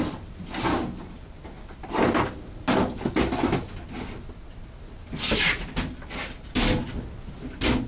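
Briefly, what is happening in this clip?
Rummaging and handling: irregular knocks, clunks and rustles of wooden beams and stored items being shifted on a workbench.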